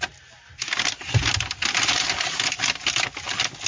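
Kraft-paper bag rustling and crinkling as a hand rummages inside it and handles the packaged groceries, starting about a second in.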